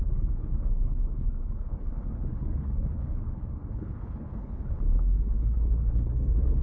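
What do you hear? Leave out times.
Car driving, heard from inside the cabin: a steady low rumble of engine and tyre noise.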